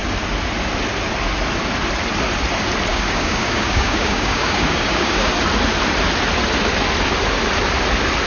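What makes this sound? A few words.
rushing noise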